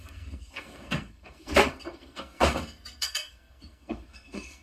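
A string of short, irregular knocks and clicks with faint rustling between them, the loudest about one and a half and two and a half seconds in.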